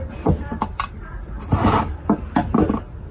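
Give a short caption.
Metal paint can handled and its lid worked open.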